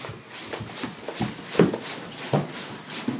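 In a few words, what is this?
snow pants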